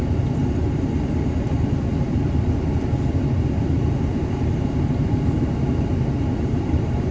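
Steady low rumble of vehicle noise, even and unbroken, with no distinct events.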